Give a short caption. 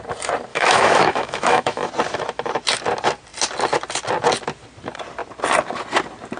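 Thin clear plastic blister tray of a toy package crinkling and crackling as it is handled, with irregular sharp clicks and snaps.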